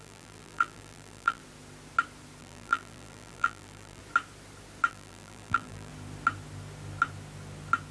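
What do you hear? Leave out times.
Clock ticking.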